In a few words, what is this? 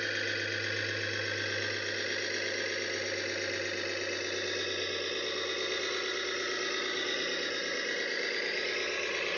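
RC truck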